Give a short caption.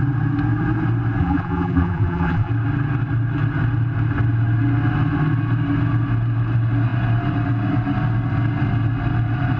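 Lifted 4th-gen Toyota 4Runner with a solid front axle driving on a dirt road in four-wheel drive, heard from beneath the truck: tyre and gravel noise over a steady low drone.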